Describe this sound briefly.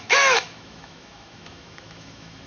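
Aneerpower BL-5120 cordless brushless hammer drill run in short trigger blips.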